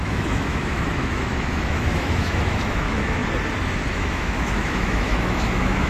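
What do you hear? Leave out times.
Street traffic: cars running through a city intersection, a steady rumble of engines and tyres.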